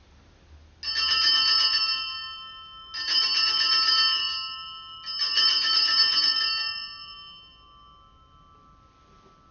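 Altar bells (Sanctus bells) shaken in three peals about two seconds apart, each ringing out and then fading, marking the elevation of the chalice at the consecration.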